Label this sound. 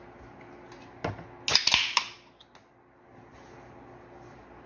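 soda can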